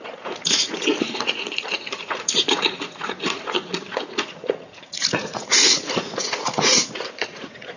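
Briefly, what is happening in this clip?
A person eating close to the microphone: steady chewing broken by loud, crunchy bites, the crunch of chonggak (young ponytail radish) kimchi eaten with instant noodles.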